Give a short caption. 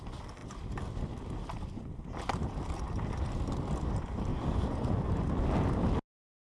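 A mountain bike rolling fast down a dry dirt trail, heard on an action camera: loud wind buffeting on the microphone over the rattle and clatter of tyres, frame and chain on the rough ground.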